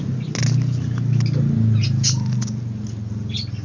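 Newborn Shih Tzu x Maltese puppy squeaking and whimpering while its umbilical cord is tied. A cry begins near the end. Under it runs a low pulsing rumble, loudest in the middle.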